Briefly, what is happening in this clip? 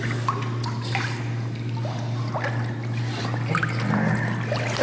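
Pool water lapping, trickling and dripping as a pit bull puppy swims to the edge.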